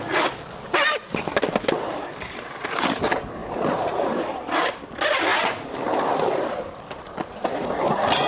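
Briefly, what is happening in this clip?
Skateboard wheels rolling through a concrete bowl, the roll swelling and fading with each pass up and down the walls, broken by many sharp clacks and scrapes of the trucks and board on the metal pipe coping.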